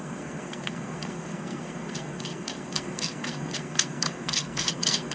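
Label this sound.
screws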